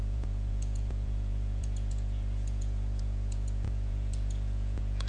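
Computer mouse left-button clicks, a few faint, scattered clicks spaced irregularly, over a steady low electrical hum.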